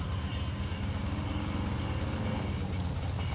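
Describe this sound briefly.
Steady low rumble of wind and road noise on a camera riding down a city street.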